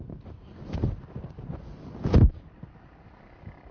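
Movement sounds from a xingyiquan splitting-fist technique: shuffling steps and rustling clothing over low outdoor rumble, with one short, louder thump-whoosh a little over two seconds in as the step and strike land.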